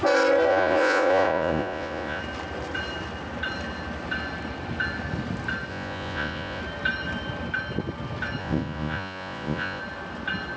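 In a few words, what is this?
train horn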